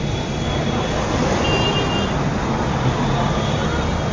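Steady, loud road traffic on a waterlogged street: car and motorbike engines running close by in slow, packed traffic.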